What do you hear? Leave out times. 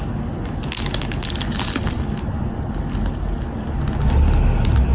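Thin plastic crinkling and rustling as a candy tray and a plastic piping bag are handled and squeezed, with scattered small crackles.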